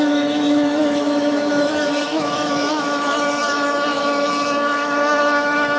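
Vintage racing boat's engine running hard, holding one steady, high-pitched engine note.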